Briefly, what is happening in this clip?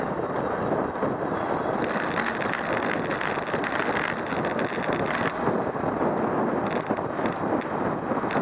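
Steady wind rush over the microphone of a bicycle descending a paved road at speed, with tyre noise on the asphalt.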